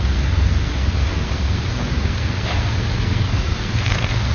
Soundscapes > Nature
Leaves Skittering on asphalt street mixdown 9 5 2025
A very peaceful soundscape of a very very quiet small Illinois town during the middle of the day. Quiet except for the melancholy sound of dry, autumn leaves skipping and hopping down the middle of the street. I find soundscapes like this an instant way to reduce stress, and, an instant way to be transported back to our wonderful, innocent childhoods; childhoods filled with playing with the neighborhood kids until the street-light came on - or until your Mother called you home for supper, whichever came first! Enjoy Sound Devices 702 Microphones: a pair of Sennheiser MKH 416s arranged in XY configuration. Record Date: Friday September 5 2025.
Field-recording, Forest, Leaves, Peacefull, Wind, Woods